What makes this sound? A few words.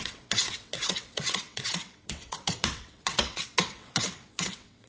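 potato masher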